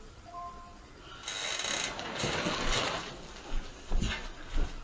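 Rustling and rattling noise, then a string of short, dull thumps from about four seconds in.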